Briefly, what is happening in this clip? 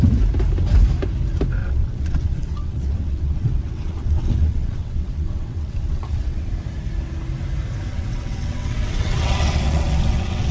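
Ford Bronco driving down a steep mountain road.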